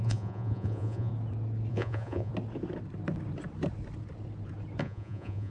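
Several short sharp plastic clicks as an LED bulb is pressed into its socket and the socket is worked into the tail light housing. Under them runs a steady low motor hum that slowly fades.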